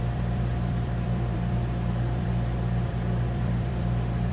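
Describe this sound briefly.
A steady low machine hum with a faint steady higher tone above it, unchanging throughout, with no distinct events.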